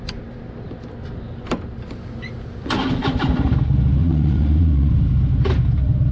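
Harley-Davidson motorcycle's V-twin engine being started about two and a half seconds in: a brief burst of starter cranking, then the engine catches and runs steadily with a loud low rumble. Before it, only a quieter low hum with a couple of small clicks.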